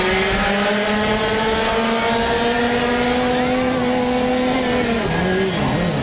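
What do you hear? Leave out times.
Racing kart engine at full throttle.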